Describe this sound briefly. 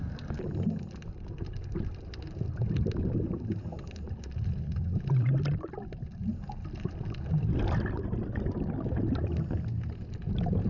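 Scuba diver's regulator underwater: exhaled bubbles gurgle out in repeated rushing bursts, with scattered clicks and knocks from handling gear.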